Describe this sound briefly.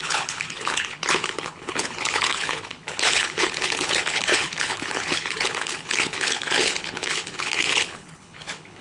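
Crunchy, bubbly slime being pressed and squished by hand.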